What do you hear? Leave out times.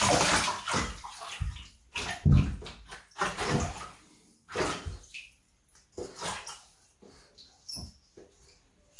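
A serval pawing and splashing in shallow bathtub water as it hunts small live fish.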